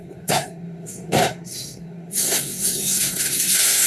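Grocery items set down on a table with a few sharp knocks, then packaging rustling, growing louder from about halfway through.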